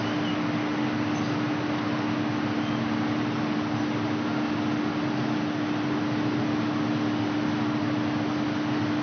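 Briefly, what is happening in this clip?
A steady hum of two constant low tones under an even hiss, unchanging throughout, with no clicks or other distinct events.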